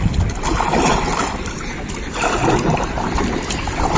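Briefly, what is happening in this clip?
Wooden rowboat being paddled.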